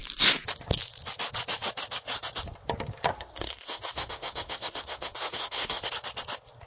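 Aerosol can of polycarbonate (Lexan) spray paint being shaken hard by hand: a fast, even rattle of about seven shakes a second, mixing the paint before a coat, with a brief break near the end.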